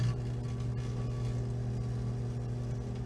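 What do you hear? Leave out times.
Microwave oven running with a steady low electrical hum. A few short pops or crackles come from the metal-foil soy sauce packets heating inside.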